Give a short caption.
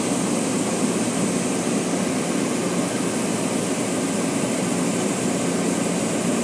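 Steady running noise of a moving Muni transit vehicle, heard from inside the passenger car.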